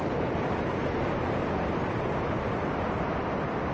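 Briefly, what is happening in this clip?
Ocean surf breaking on a sandy beach.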